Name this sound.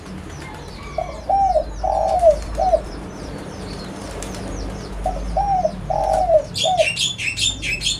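dove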